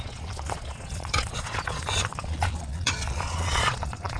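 A spatula stirring a simmering curry in a metal karahi, scraping and knocking against the pot in a few short strokes over a low steady rumble.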